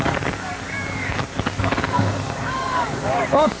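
Stadium background of crowd noise and scattered distant voices during a stoppage in play. A few short knocks or claps fall about one and a half seconds in. Near the end the referee starts announcing the offside penalty over the public-address system.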